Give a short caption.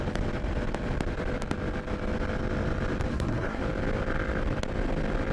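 Triumph Thruxton 1200's parallel-twin engine accelerating hard.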